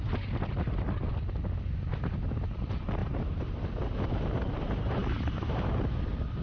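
Steady wind rushing over the microphone of a camera mounted on a moving motorcycle, with the bike's engine running underneath.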